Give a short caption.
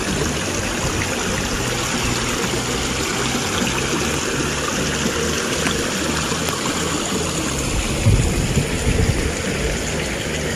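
Small stepped rock waterfall trickling and splashing into a garden fish pond, a steady rush of water.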